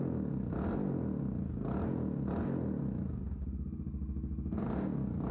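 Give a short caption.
Honda XR650L's single-cylinder four-stroke engine being blipped on the throttle again and again through a Big Gun EVO R slip-on exhaust with its spark arrestor left out.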